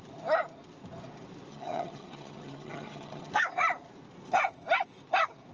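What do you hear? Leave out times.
Two Bichon Frises, a puppy and an adult dog, play-fighting and barking at each other in quick runs of short, sharp barks with brief pauses between runs.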